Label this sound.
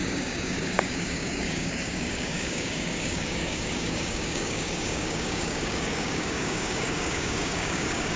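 waterfall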